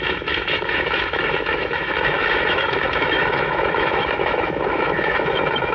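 Horses galloping and a stagecoach rattling along: a dense, rapid clatter of hoofbeats that grows louder about one and a half seconds in.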